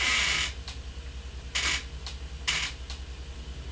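A quiet pause in which a steady low hum runs throughout, with a few faint, brief hisses near the start and around the middle.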